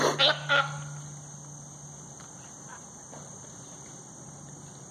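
Three loud cries in quick succession in the first second, the distress bleats of a deer fawn being attacked. After them comes a steady, high-pitched drone of insects.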